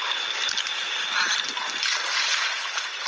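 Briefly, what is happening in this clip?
Water splashing and trickling as a monkey wades through a shallow, grassy pool, over a steady background hiss.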